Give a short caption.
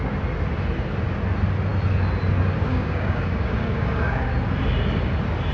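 Steady low rumbling background noise.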